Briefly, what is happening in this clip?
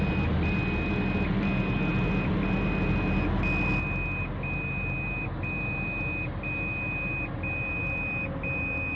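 Car cabin at steady cruising speed in sixth gear: engine and road hum under a high seat-belt reminder chime, beeping evenly and steadily.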